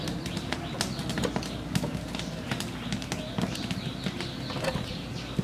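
Metal spoon scooping wet rice out of a large aluminium pot of water onto a steel plate: scattered light clinks and taps of metal on metal, with small splashes of water.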